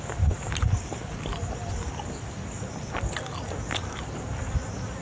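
A person chewing a mouthful of fish curry close to a clip-on microphone: soft mouth clicks, with a couple of low thumps near the start.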